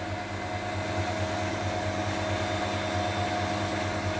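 Cooling fans of a 1 kW VHF linear amplifier running with a steady whir and hum while the amplifier is not keyed; the fans speed up only when it transmits.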